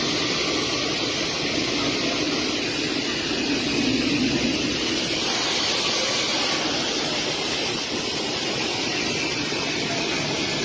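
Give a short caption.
Steady loud noise of a C-17 military transport jet's turbofan engines and rushing air, heard from on the outside of the aircraft as it moves along the runway, with a faint high whine.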